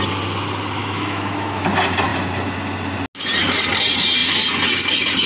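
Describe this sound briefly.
Crawler excavator's diesel engine running steadily as it digs, with bursts of metallic clinking and rattling from the working machine.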